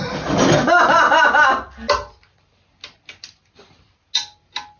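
A woman's voice for about the first two seconds, then scattered sharp clicks of a socket ratchet being worked on an engine block, roughly two a second, one louder than the rest a little after four seconds in.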